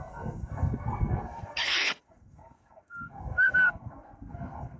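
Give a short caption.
Small dog barking in quick, repeated yaps.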